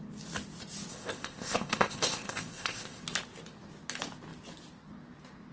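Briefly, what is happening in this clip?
A sheet of paper being folded and creased by hand, with intermittent crinkling and rustling.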